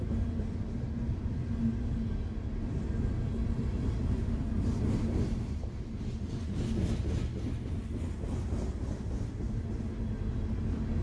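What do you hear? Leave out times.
Loaded coal hopper cars of a freight train rolling steadily past, steel wheels rumbling on the rails.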